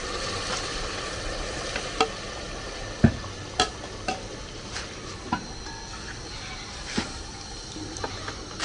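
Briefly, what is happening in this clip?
A spoon stirring food sizzling in a cooking pot.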